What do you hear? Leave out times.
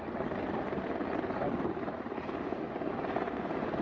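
A formation of helicopters, among them Sikorsky S-70 Black Hawks, flying past with a steady, dense rotor chop.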